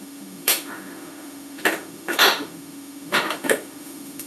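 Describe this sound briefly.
Felt-tip marker strokes scratching faintly on paper.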